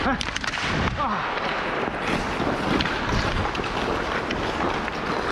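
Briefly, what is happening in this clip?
Hockey skate blades scraping and carving on the ice, with sticks and puck clacking and a few sharper knocks against the boards.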